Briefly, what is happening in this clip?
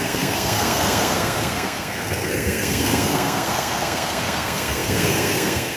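Small waves breaking and washing up a sandy beach.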